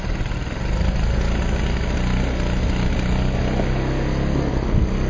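An engine running steadily at a constant speed, a low even hum.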